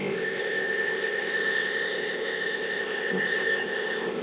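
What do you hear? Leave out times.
Rikon bandsaw running with a steady hum while wood is fed against the fence.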